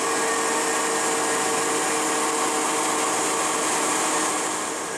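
Steady hum of running machinery, with several fixed whining tones over an even rushing noise, easing slightly near the end.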